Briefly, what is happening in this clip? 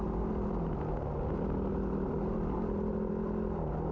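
Yamaha WR250 trail bike engine being ridden off-road.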